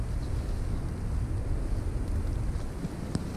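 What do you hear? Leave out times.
Wind buffeting the microphone: a steady low rumbling noise.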